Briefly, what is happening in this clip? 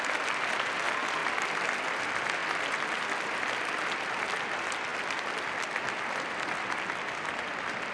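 A large arena audience applauding steadily.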